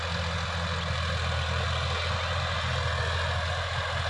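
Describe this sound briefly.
Sonalika tractor's diesel engine running steadily under load while it pulls a tillage implement through the soil.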